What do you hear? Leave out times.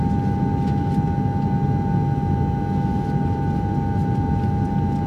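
DJI Phantom 2 quadcopter's four brushless motors and propellers whirring steadily in flight, recorded close up by the camera mounted on it: a constant high hum over a low rumble.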